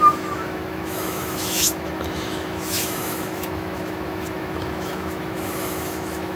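A person's hands and breath while signing, under a steady electrical hum. There is a sharp tap early on, then short hissing puffs of breath about two and three seconds in.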